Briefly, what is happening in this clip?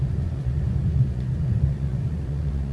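Car driving along a snow-covered road: a steady low rumble of engine and tyres that swells a little now and then.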